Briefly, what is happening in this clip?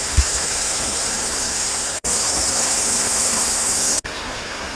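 Forest ambience.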